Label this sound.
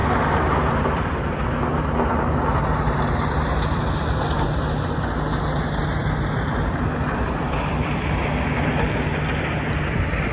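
ambient noise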